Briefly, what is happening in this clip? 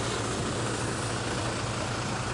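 Mitsubishi Fuso Fighter truck's diesel engine idling steadily.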